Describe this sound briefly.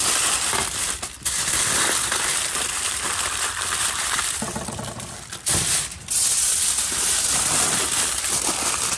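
Thick aluminium foil crinkling and crumpling loudly as hands fold and press it around a large joint of meat. The crackling runs in long stretches broken by a few short pauses.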